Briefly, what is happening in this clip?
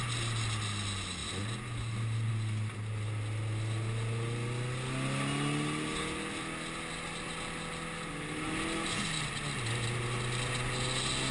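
Subaru WRX STI's turbocharged flat-four heard from inside the cabin, running hard on track: the engine note drops and climbs several times as the driver lifts, shifts and accelerates.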